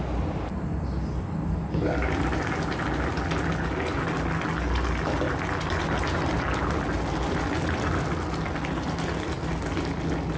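Broth with glass noodles and carrots boiling in a pot under a glass lid: a steady bubbling that grows louder about one and a half seconds in, over a low steady hum.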